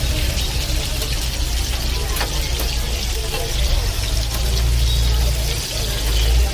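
Bread pakoras sizzling as they deep-fry in a wide kadhai of hot oil, a steady frying hiss. A strong low rumble runs underneath, louder in the second half.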